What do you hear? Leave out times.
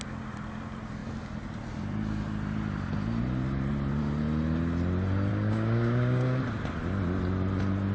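Triumph Daytona 600 inline-four sport bike, restricted to 33 bhp, approaching under hard acceleration.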